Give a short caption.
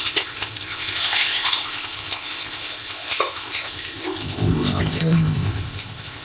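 Sliced onions and garlic sizzling in hot oil in a nonstick frying pan, with scattered clicks and scrapes of a metal spoon stirring them.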